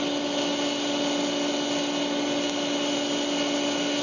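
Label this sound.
welding arc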